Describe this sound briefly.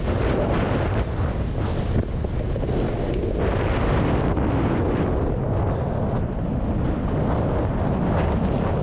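Wind rushing over a GoPro action camera's microphone as a snowboard rides fast downhill, mixed with the board scraping through chewed-up snow. The noise is loud and continuous, with a few brief lulls.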